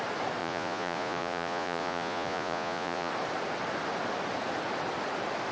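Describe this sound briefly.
Steady rush of a fast-flowing river over rocks, an even roar of white water that does not change.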